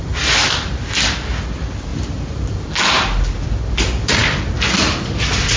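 Sneakers stepping and sliding through thick white paint on a board: a series of short scuffs, the loudest about three seconds in.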